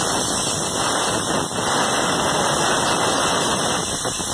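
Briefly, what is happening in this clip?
CNC plasma torch on an ESAB Crossbow HD table cutting steel plate: a loud, steady hiss of the plasma arc and its gas.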